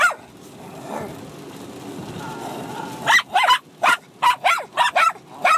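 Two Bichon Frise dogs, a puppy and an adult, barking at each other while play-fighting. There is one sharp bark near the start, a pause of about three seconds, then a quick run of about eight high, short barks.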